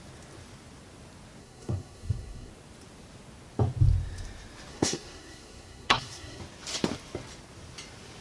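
Manual sheet metal brake bending the edges of an 18-gauge steel strip into a channel: a string of sharp metal clanks and clunks as the bending leaf and clamp bar are worked and the strip handled, with the heaviest clunk about three and a half seconds in.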